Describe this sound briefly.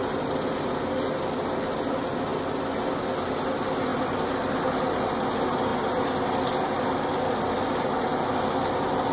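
Steady mechanical hum.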